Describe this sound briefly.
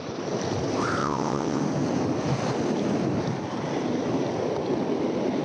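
Whitewater rapids rushing and splashing around and over a kayak's bow, a loud, steady roar of churning water heard close up from the boat.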